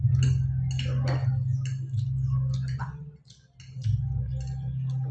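Forks clicking and clinking against plates while spaghetti is twirled and eaten, with mouth sounds of eating. Under it runs a loud low hum that drops out for a moment a little past the middle.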